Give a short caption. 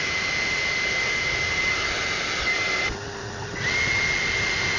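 Ortur Laser Master H10 laser engraver running: a steady hiss with a constant high whine.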